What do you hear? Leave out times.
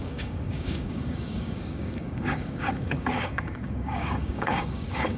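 Gritty scraping and rubbing of candy being forced through a metal meat grinder's cutting plate, with many small clicks of metal parts.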